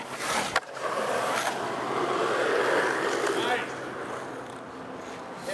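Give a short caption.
Skateboard wheels rolling on rough concrete and asphalt, with several sharp clacks of the board striking the ground spread through.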